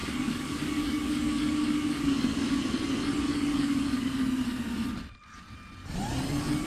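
Electric whine of a LEGO Technic RC car's Powered Up L motors and bevel-gear drive as the car drives. The pitch is steady and sags a little, cuts out briefly about five seconds in, then rises again as the motors spin back up.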